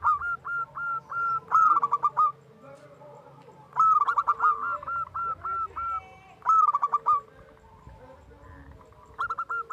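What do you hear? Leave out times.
Zebra dove (perkutut) singing: bursts of rapid, short, high coos.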